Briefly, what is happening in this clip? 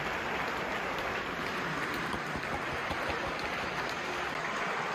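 Concert audience applauding, a dense, steady clapping from a large crowd.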